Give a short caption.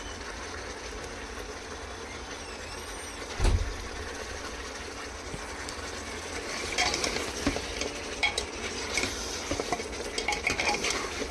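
Mutton frying in oil in a pan, a steady sizzle.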